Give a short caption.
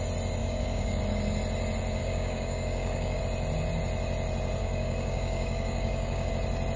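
Compressor nebulizer running with a steady, even hum while aerosolizing medicine through a face mask.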